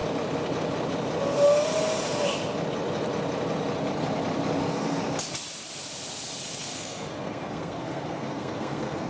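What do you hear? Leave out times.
2005 Mack CV713 packer truck's diesel engine idling steadily.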